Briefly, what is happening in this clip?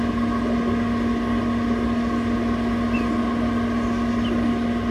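Egg incubator running with a steady electric hum, one low tone and a few fainter higher ones, unchanging throughout.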